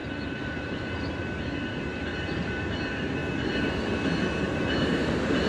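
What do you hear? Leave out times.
A grade-crossing bell ringing steadily.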